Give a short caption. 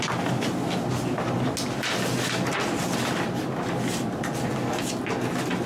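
Scattered small clicks and knocks, like objects being handled or people shifting in their seats, over steady room noise.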